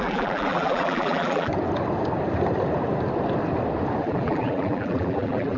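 Shallow, rocky river riffle: a steady rush of water flowing over stones.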